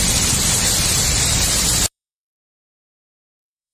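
Steady hiss of rain and water on a flooded street, which cuts off abruptly about two seconds in and is followed by complete silence.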